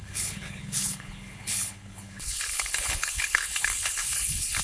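Aerosol can of Krylon spray paint hissing as it sprays black paint: a few short bursts over a low wind rumble on the microphone, then a long continuous spray from about halfway through.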